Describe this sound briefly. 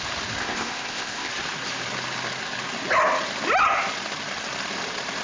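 Border collie barking at a pool's sheet waterfall.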